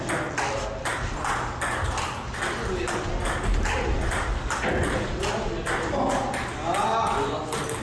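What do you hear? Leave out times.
Table tennis balls clicking on paddles and the table in rallies, many short, sharp taps scattered throughout, with people talking in the background.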